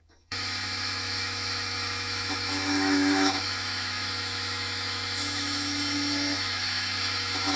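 A mini bead lathe's small electric motor switches on about half a second in and runs at steady speed with a high whine. A louder tone comes in twice, about two and a half seconds in and near the end, as a pen is pressed against the spinning wooden barrel to mark its length.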